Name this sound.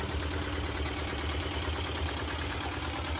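boat engine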